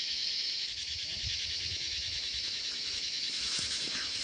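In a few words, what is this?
insects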